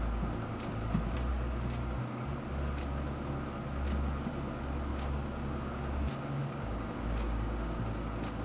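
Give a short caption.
Steady low room hum and hiss.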